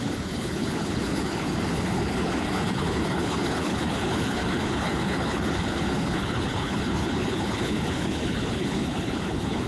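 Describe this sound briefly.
Ocean surf breaking and washing up a sandy beach, mixed with wind on the microphone.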